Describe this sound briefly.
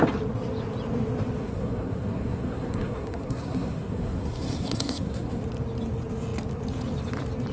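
Honeybee swarm buzzing with a steady, even hum as the cluster walks into a wooden nuc box.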